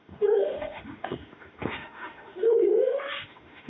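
A pigeon cooing twice, two separate coos about two seconds apart, with a few soft clicks between them.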